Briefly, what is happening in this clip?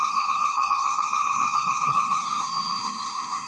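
Kloss's gibbon (Mentawai gibbon, bilou) singing its morning call.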